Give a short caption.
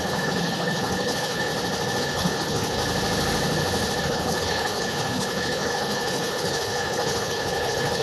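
An engine running steadily at idle, an even hum with a constant whine.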